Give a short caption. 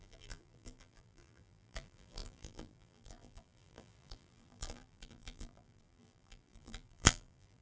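A jigsaw blade is worked into the tool-free blade clamp of a DeWalt cordless jigsaw, giving light, irregular metal clicks and rattles as it is fiddled to seat.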